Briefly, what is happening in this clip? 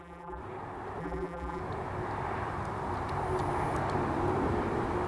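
Unlimited hydroplane's gas-turbine engine running at racing speed on the water: a steady roar with a whine that builds as the boat comes closer.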